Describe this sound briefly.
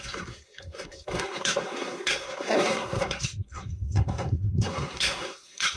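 Stones and shovels knocking against steel wheelbarrows and rock as landslide rubble is loaded by hand. Irregular sharp clanks.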